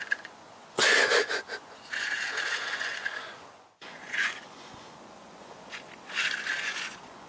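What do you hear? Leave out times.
Small electric model locomotive running in short spurts.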